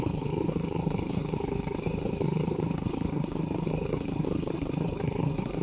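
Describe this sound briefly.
Small engine of a water pump running steadily at one constant speed.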